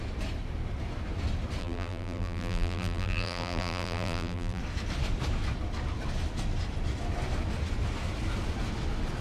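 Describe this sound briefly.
Freight train of covered hopper cars rolling past: a steady, loud rumble with the wheels clacking over the rail joints.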